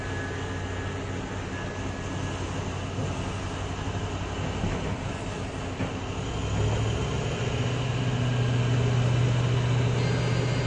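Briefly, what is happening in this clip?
Large Komatsu hydraulic mining excavator working beside a loaded dump truck: a steady deep diesel engine drone under a continuous rattling, clattering noise.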